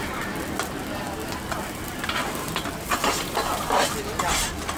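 Steady sizzle of a hot flat-top iron griddle frying leftover rice, broken by several sharp clicks and scrapes, bunched together about two and a half to three and a half seconds in.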